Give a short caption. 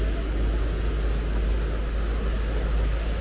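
Strong wind buffeting the microphone in a heavy low rumble, over a steady rush of breaking surf that swells a few times.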